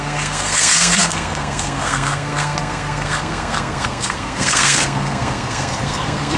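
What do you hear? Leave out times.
Snap-off utility knife blade scratching and slicing through thick paper along a cut outline, with the sheet rustling, in a few short scratchy bursts.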